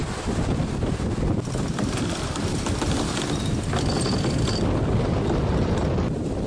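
Strong wind buffeting the microphone over the rush of breaking sea, a dense low rumble throughout. A brief high whistle sounds about four seconds in.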